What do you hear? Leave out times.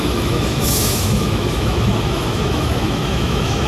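South Western Railway Class 450 Desiro electric multiple unit departing and accelerating along the platform.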